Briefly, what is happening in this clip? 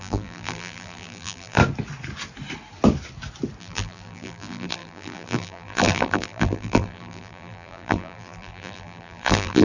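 Axe splitting firewood on a chopping stump.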